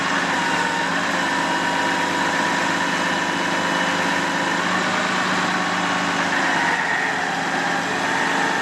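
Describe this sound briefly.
Diesel engine of a Sterling Bullet bucket truck running steadily with the PTO engaged, driving the hydraulic pump as the Altec AT37-G boom is operated.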